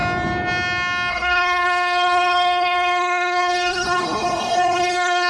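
Air horn of an Indian Railways WAP-5 electric locomotive sounding one long, steady blast as the train approaches at speed. Its pitch starts to drop at the very end as the locomotive passes.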